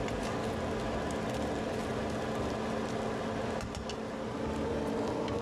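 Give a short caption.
Flaked tuna sizzling as it fries in a nonstick pan while it is stirred and turned with spatulas. Scattered light clicks of the spatulas scraping the pan.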